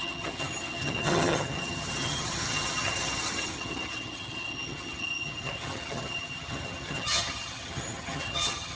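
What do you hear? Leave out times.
Welded wire mesh machine running.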